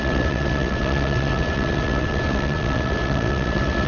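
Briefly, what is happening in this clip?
Helicopter in level flight heard from inside the cabin: a steady rumble from the engine and rotor with a constant high-pitched whine of several tones over it.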